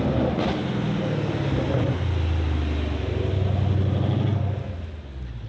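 Mercedes C63 AMG Black Series' 6.2-litre V8 through a loud exhaust. A sharp crack comes about half a second in, then a deep, low-revving rumble as the car pulls around a hairpin, easing off near the end.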